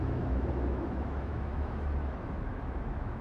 Brussels, Merode at night.
Bruxelles, Mérode la nuit.